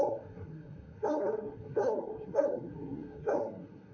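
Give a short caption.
Dogs barking in shelter kennels.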